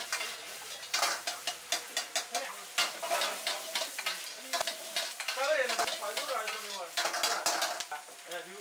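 Metal wok spatula scraping and clanking against a wok in quick, irregular strokes while the food sizzles in hot oil during stir-frying.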